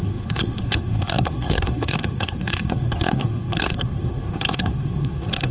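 Irregular small clicks and rattles of hands working wire connections and terminal hardware on a battery-monitor shunt, with one sharper click about half a second in.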